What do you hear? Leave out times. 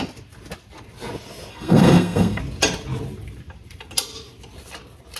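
Pliers working a metal C-clip into place in an engine bay: scattered light metallic clicks and knocks.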